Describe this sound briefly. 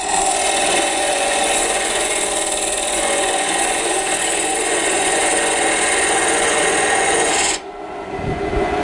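A hand-held turning tool cutting across the face of a wooden bowl blank spinning on a wood lathe: a steady scraping hiss of wood being shaved off, a light finishing cut to clean up the surface.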